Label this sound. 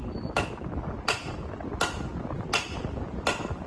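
hammer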